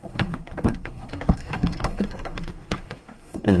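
Locked wooden door being pulled against its magnet-driven bolt, rattling in a quick, irregular run of clicks and knocks without opening: the bolt holds. A faint low hum runs underneath.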